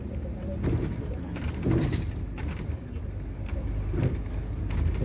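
A city bus driving, heard from inside the cabin: a steady low engine and road rumble, with a few brief rattles.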